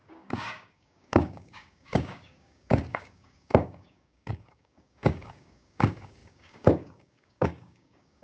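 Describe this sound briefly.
Wooden pestle pounding boiled cocoyam into achu paste in a wooden mortar.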